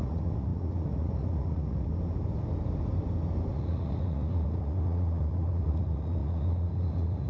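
Steady low drone of a Bombardier Dash 8 Q400's six-bladed propellers and turboprop engines, heard inside the cabin from a window seat beside the propeller during the descent to land.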